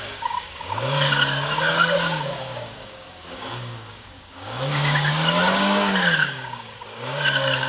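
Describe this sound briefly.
FSO Polonez rear-wheel-drive car drifting on pavement.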